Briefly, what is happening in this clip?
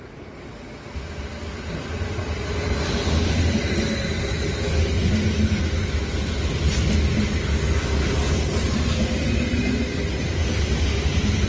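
Electric multiple-unit passenger train running through a station at speed.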